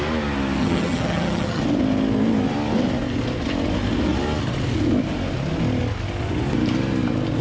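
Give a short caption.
Two-stroke enduro motorcycle engine revving up and down repeatedly.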